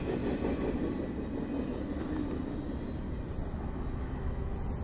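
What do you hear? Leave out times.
Tail end of a double-stack intermodal freight train rolling past, its wheels and cars clattering over the rails.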